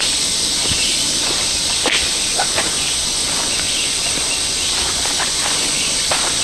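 Footsteps on a dirt forest trail: irregular soft crunches of leaf litter and twigs underfoot, with one sharp snap about two seconds in.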